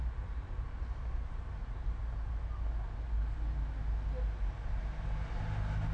all the mornings of the ... - jul 25 2013 thursday 09:15
Maribor, Slovenia